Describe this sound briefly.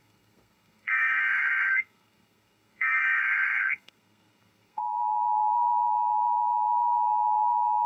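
Emergency Alert System flash flood warning played over an FM clock radio. Three short bursts of warbling data header come first.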